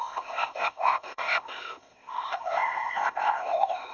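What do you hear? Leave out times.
Toddlers laughing in high-pitched, choppy cackles.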